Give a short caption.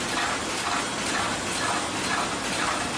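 Automatic welded wire mesh panel machine running.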